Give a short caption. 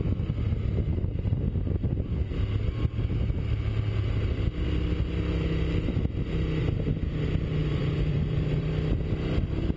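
Aprilia RSV Mille's V-twin engine running at motorway speed, about 145 km/h, heard from a camera on the bike under heavy wind rush.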